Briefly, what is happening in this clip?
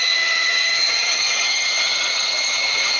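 DeWalt mud-mixing drill running steadily at full speed, driving a four-bladed Level 5 mixing paddle through fresh, unmixed joint compound in a five-gallon bucket. The drill gives a high, steady whine with a slight waver in pitch.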